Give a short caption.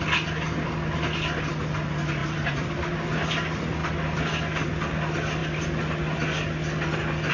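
Watson 1100 foundation drill rig running steadily under load while its auger drills into hard limestone.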